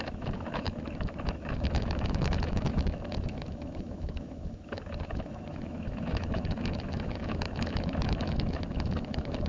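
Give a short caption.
Bicycle ridden over a rough woodland dirt path: a steady rumble of tyres on the track with many small rattles and knocks from the mounted camera, and wind buffeting the microphone.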